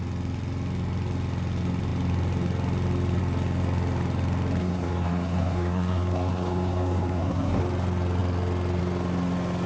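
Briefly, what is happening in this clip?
Honda HR 214 lawn mower's GXV120 single-cylinder four-stroke engine running steadily under load while cutting grass. It grows louder as the mower comes closer.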